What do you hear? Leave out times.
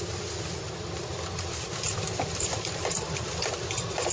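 Steady low rumble heard inside a car.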